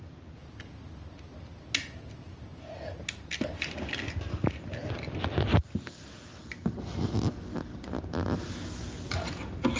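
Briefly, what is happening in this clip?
Plastic Lego bricks clicking and rattling as small pieces are handled and snapped onto a model. Irregular sharp clicks and short clatters come with brief pauses between them.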